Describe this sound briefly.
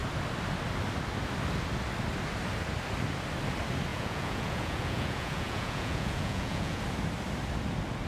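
Ocean surf breaking on a sandy beach, a steady even wash of noise.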